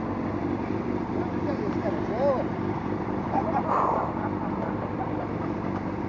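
Motorcycle engine idling steadily at standstill, with a brief louder noise about three and a half seconds in.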